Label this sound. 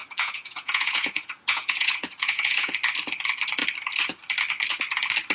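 mechanical keyboard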